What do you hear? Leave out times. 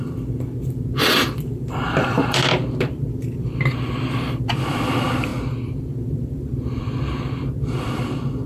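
Heavy breathing close to the microphone: a series of breaths in and out.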